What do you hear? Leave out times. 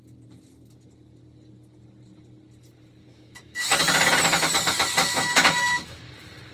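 Cordless drill driver driving screws into a wooden shelf frame: two runs of quick trigger pulses, a single knock.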